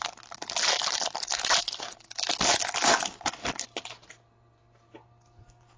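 Foil wrapper of a trading-card pack crinkling and tearing as it is ripped open and the cards are pulled out. The crackling is loudest about half a second in and again about two and a half seconds in, and it stops about four seconds in, leaving only a couple of faint clicks.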